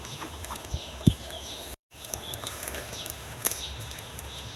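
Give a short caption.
Water sloshing and lapping around a dog wading in a muddy canal.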